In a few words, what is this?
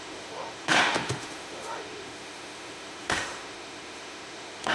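hatchet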